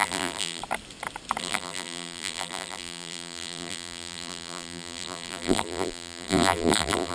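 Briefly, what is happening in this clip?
Underwater sound picked up by a camera on a speargun during a breath-hold spearfishing dive: irregular clicks and knocks throughout.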